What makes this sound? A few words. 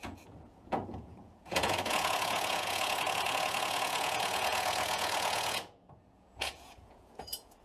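impact wrench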